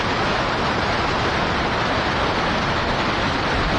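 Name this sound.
white water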